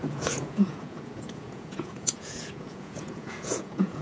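Close-up eating sounds: wet lip smacks and chewing on soft pieces of papaya dipped in sambal, with a few short sharp clicks scattered through.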